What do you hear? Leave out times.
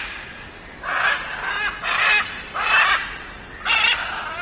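A flock of scarlet macaws giving loud, harsh squawks, about a dozen separate calls one after another.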